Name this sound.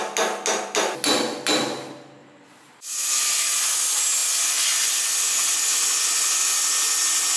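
metalworking tools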